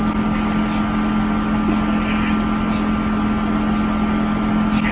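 A steady low hum over a faint hiss, with a few faint brief ticks.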